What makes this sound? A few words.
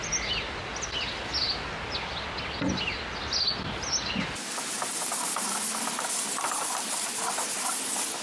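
rubbing wood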